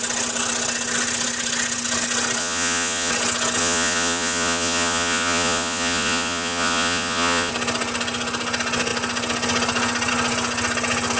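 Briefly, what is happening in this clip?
Scroll saw running, its blade sawing through a stack of layered wood coaster blanks: a steady motor hum under a dense rasping hiss of the cut.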